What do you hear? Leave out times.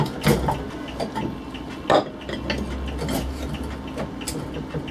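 Hand file scraping back and forth on a hardwood plane body in short, irregular strokes, taking off a little wood at a time to widen a fit that is still too tight.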